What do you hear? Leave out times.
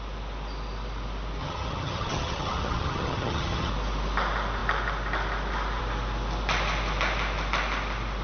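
Table tennis ball pinging off bats and the table during a rally, over a loud, steady low hum.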